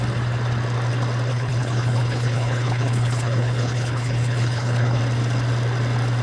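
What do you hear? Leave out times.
Rhythmic scraping strokes of a hand tool working a small steel pin held in a vise.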